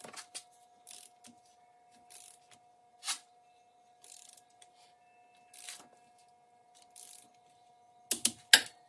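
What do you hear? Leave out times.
Ratchet-head torque wrench clicking and ratcheting as cylinder head bolts are tightened to 35 ft-lb, in scattered sharp metallic clicks, some much louder than others.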